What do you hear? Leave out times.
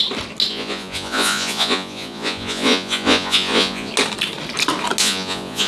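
Crispy fried pork knuckle skin crackling as it is pulled apart by hand, a scatter of sharp cracks.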